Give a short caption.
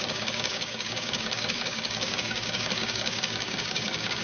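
Two-axis brush tufting machine running, its tufting head driving bristle tufts into a wooden brush block in a fast, steady mechanical clatter.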